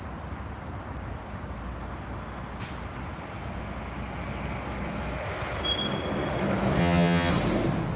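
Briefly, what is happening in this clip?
A large vehicle passes close by.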